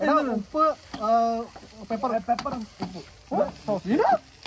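Food sizzling in a frying pan on a portable burner, with men's voices talking and laughing loudly over it.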